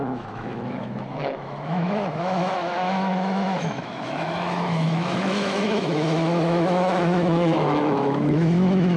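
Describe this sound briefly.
Rally car's turbocharged four-cylinder engine at high revs, its pitch climbing and dropping again and again as it runs through the gears.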